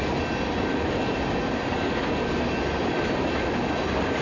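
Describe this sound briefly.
Freight cars of a long mixed train, covered hoppers and tank cars, rolling past at speed over a grade crossing: steel wheels clattering over the rail joints in a clickety-clack, over a continuous rumble.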